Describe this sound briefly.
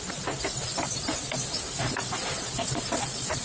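A spatula clicks and scrapes against a nonstick frying pan as marinated chicken pieces are stirred in it dry, over a faint sizzle as the water released from the chicken cooks off.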